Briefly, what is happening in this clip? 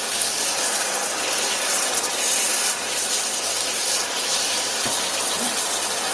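Rice noodles and sauce sizzling steadily in a hot oiled frying pan as they are stir-fried.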